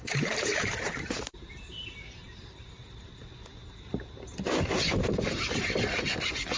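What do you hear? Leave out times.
Water splashing and handling knocks around a fishing kayak, coming in irregular bursts.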